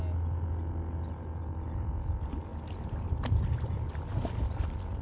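Water lapping and sloshing against a stand-up paddleboard, over a steady low rumble, with a few sharp ticks in the second half.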